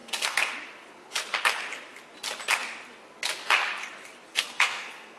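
A group of dancers clapping their hands in unison to a slow beat, one slightly ragged cluster of claps about once a second.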